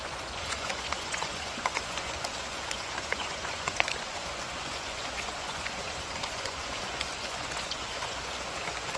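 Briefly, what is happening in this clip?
Steady rain falling, with many sharp individual drops pattering close by.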